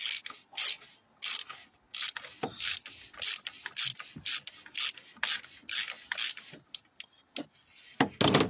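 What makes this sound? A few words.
ratchet wrench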